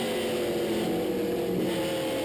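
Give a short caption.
Limited Late Model stock car's V8 engine at racing speed, heard from inside the cockpit. Its pitch rises and falls in long swells as the throttle goes on and off around the short oval.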